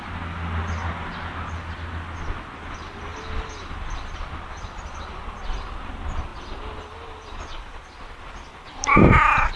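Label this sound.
cat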